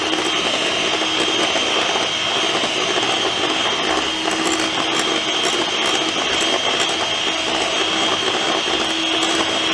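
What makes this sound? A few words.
hand mixer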